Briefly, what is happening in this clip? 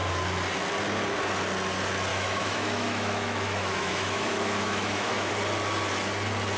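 Oliver 77 pulling tractor's engine running hard and steadily under load as it drags a weight-transfer pulling sled. A thin whine sits above the engine note and creeps slightly up in pitch.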